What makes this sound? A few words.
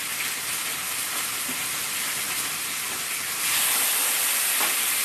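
frying pan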